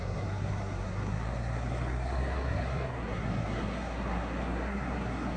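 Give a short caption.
Tractor's diesel engine running steadily as it tows a tiller through a flooded rice paddy.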